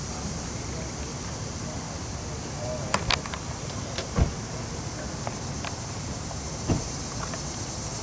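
Steady high-pitched chorus of evening insects, crickets, with a few short clicks and knocks scattered through it, the loudest about halfway through.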